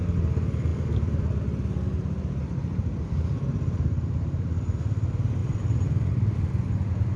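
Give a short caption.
Road traffic: cars and motorbikes passing on a street, their engines running and rising and falling as they go by.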